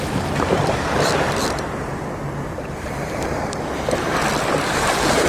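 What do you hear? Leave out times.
Small surf waves washing in over a shallow sandy beach.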